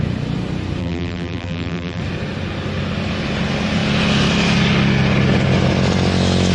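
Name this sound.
motorcycle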